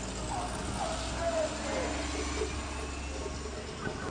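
A New York City transit bus's engine running close by, a steady low rumble that drops away near the end as the bus moves off, with street voices over it.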